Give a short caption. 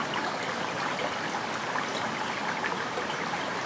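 Shallow brook babbling steadily over stones: a continuous trickling rush dotted with many small plinks and splashes.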